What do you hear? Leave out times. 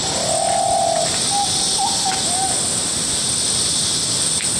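Rainforest ambience: a steady high insect buzz.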